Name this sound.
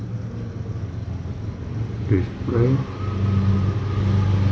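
engine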